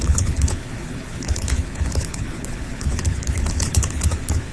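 Typing on a computer keyboard: a run of irregularly spaced key clicks as a page name is keyed into a text box.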